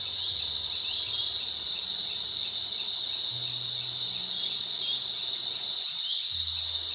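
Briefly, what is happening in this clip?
A steady, high-pitched chorus of insects with a rapid pulse over a shallow stream trickling through forest.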